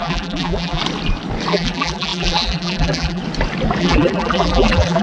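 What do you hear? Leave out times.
Shallow river water sloshing and splashing in irregular bursts as a small hooked smallmouth bass thrashes at the surface beside a wading angler's legs.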